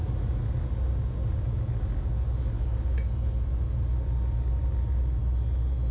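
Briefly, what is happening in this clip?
Cab noise of a ČD class 362 electric locomotive running at speed: a steady low rumble of the running gear and wheels on the rail, with faint steady whining tones over it.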